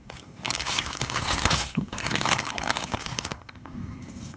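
Small clear plastic coin bag crinkling as it is opened and handled, a dense crackle from about half a second in until about three and a half seconds, then fainter rustling.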